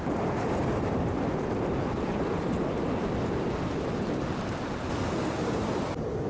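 Steady rushing noise of wind on the microphone and surf breaking on the shore, with no distinct events; it gets louder about half a second in.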